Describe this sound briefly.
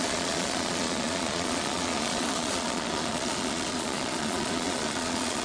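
Blower-powered furnace burner running at full fire: a steady, loud rushing noise.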